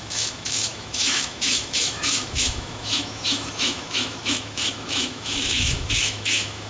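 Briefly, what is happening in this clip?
Double-edge safety razor scraping stubble through shaving-soap lather.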